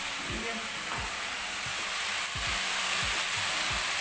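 Malabar spinach and dried shrimp frying in a wok, a steady sizzling hiss that grows a little louder a bit past halfway as strips of potato and eggplant are tipped into the hot oil.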